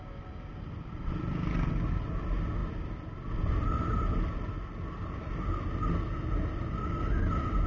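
Bajaj Avenger 220's single-cylinder engine running while riding along, with wind and road noise on the microphone. The low rumble swells and dips several times and is loudest near the end.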